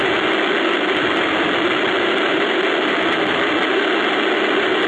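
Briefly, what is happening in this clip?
1:16 radio-controlled Tiger I model tank running, heard from a camera on its own hull: a loud, steady mechanical running noise.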